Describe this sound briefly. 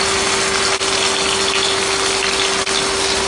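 Marinated chicken pieces sizzling and crackling in hot oil in a non-stick frying pan, over a steady hum.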